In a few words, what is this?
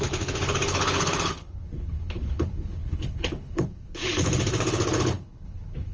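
impact driver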